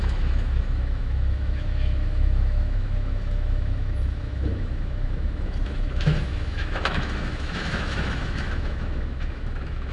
Demolition of old house, traffic sound, Binaural recordings, Sony PCM D100+ Soundman OKM II